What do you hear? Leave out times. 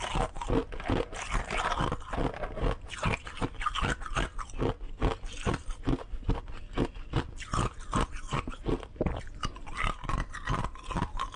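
Clear ice cubes being bitten and chewed: a dense, continuous run of sharp crunching cracks.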